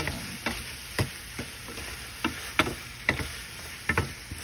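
Sliced mushrooms, bell peppers and onions sizzling in a stainless steel skillet as they are stir-fried, with a utensil clicking and scraping against the pan at uneven intervals, about a dozen times.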